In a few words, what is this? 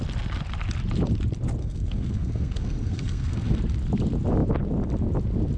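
wind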